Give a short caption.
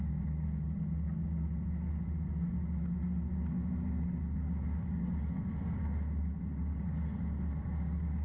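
Loud, steady low rumble of wind buffeting the microphone of a camera moving downhill, with road noise from a wet road surface.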